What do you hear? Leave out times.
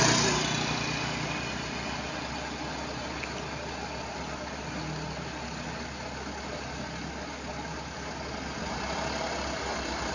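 Diesel engines of a Komatsu mini excavator and a dump truck running steadily.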